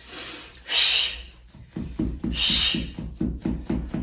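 A dog scratching at an itch near her tail, thumping rapidly and evenly against the floor from about halfway through; sometimes it's that loud. Two sharp breaths out from a person exercising come first.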